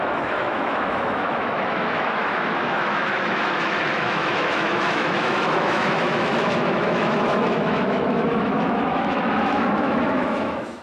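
Jet noise from a formation of Northrop F-5E Tiger II fighters flying past, a loud steady roar from their twin J85 turbojets. The roar swells slightly through the middle with a slowly sweeping, phasing tone, then cuts off abruptly near the end.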